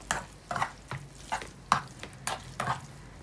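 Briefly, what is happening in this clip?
A utensil stirring food in a cooking pot, knocking and scraping against the pot in quick, irregular strokes that come in two main runs.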